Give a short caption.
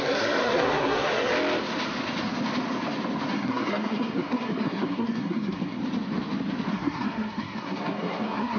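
Chime whistle of a doubleheader of two Lima-built 2-8-4 Berkshire steam locomotives blowing three long blasts as the train approaches at speed, over the steady rumble of the working train.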